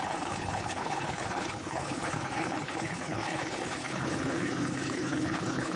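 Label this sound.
mixer grinder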